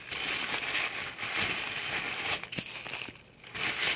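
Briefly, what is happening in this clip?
Plastic bubble wrap crinkling and crackling as wrapped toys are handled and unwrapped.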